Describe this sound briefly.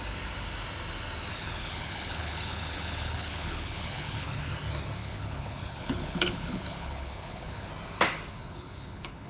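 Handheld hot air gun blowing steadily as it heats a phone screen's edges to soften the adhesive underneath.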